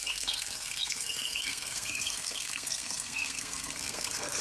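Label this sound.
water and birds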